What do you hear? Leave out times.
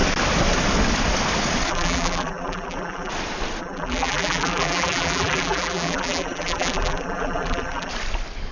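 Sea waves surging and washing through a rocky gully, swelling in two long washes.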